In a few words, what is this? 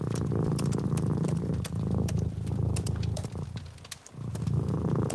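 cat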